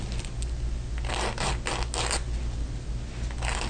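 Salon board (emery board) rasping along the edge of a small metal disc to smooth it. It goes in two quick runs of about three strokes each, one a little over a second in and one near the end.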